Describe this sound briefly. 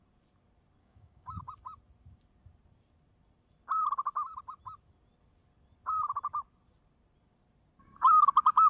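Zebra dove (perkutut) cooing.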